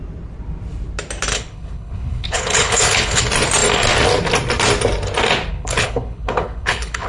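Miniature ceramic dishes clinking against each other as a hand rummages through a pile of them: one clink about a second in, a dense rattling clatter for about three seconds, then a few separate clinks as single pieces are picked up or set down.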